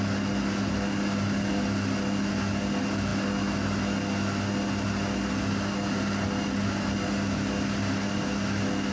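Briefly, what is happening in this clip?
Siemens 6127 front-loading washing machine spinning on the Easy Care program, a steady motor whine over the drum's hum.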